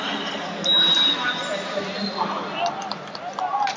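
Busy wrestling-arena hubbub of voices calling out, with wrestling shoes squeaking on the mat during a tie-up. A short high whistle blast sounds about a second in, and a sharp knock near the end.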